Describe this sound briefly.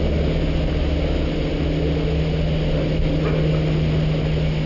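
Steady low hum of a running engine, with a few faint knocks.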